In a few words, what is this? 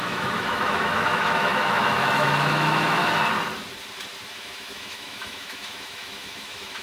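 blender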